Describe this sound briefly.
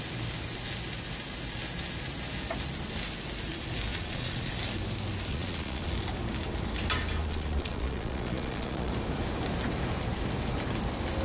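Sausage slices, bean sprouts and eggs frying on a hot flat griddle.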